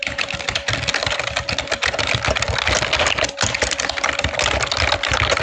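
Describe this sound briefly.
Continuous fast typing on a Razer computer keyboard: a dense, unbroken run of key clicks and clacks, with a faint steady tone underneath.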